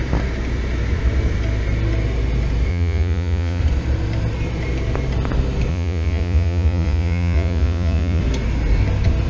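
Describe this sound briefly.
Steady low rumble of engine and tyre noise heard from inside the cabin of a 2018 Subaru WRX driving along at road speed.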